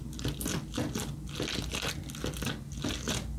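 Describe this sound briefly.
Glossy slime being kneaded, squished and pressed by hand in a plastic tub.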